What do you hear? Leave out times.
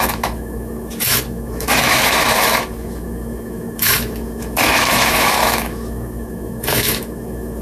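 Whole coffee beans scooped from a plastic tub and poured into an electric coffee grinder's stainless steel cup.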